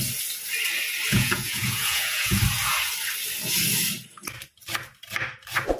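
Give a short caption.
Kitchen tap running onto celery and a carrot in a plastic colander in a stainless steel sink while hands rub them clean.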